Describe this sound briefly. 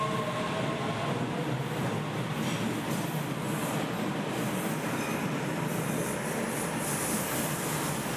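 MBTA Red Line subway train pulling out of an underground station, running steadily with its wheels squealing in thin, high, drawn-out tones.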